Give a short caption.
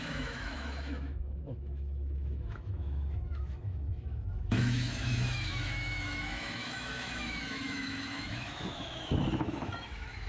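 Corded circular saw cutting plywood, its whine sagging and recovering in pitch as the blade works through the board.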